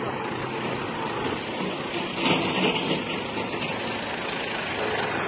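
A John Deere tractor's diesel engine running steadily as it pulls a trolley loaded with soil, with a few sharp clicks around the middle.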